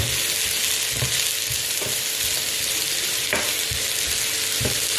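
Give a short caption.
Sliced button mushrooms sizzling in butter with garlic and onion in a hot skillet while being stirred with a wooden spoon. The spoon knocks against the enamelled pan about half a dozen times over the steady hiss, with a faint steady hum underneath.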